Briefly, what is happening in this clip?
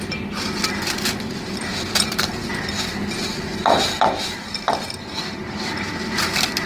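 Dry Maggi instant noodles being crushed by hand in a glass bowl: a soft, uneven crackle of breaking noodles.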